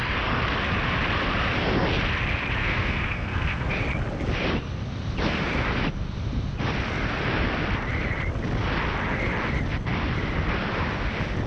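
Wind buffeting the microphone of a camera riding a kite foil: a loud, continuous rumble with a rushing hiss, easing briefly a few times.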